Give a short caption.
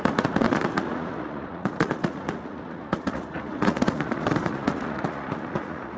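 Fireworks going off in rapid, continuous volleys of bangs and crackle.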